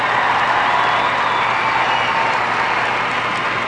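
Large audience applauding steadily, easing slightly toward the end.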